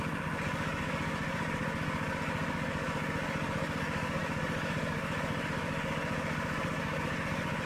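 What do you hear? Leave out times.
Small engine running steadily at an unchanging speed, typical of the engine driving a pump that drains a fish pond.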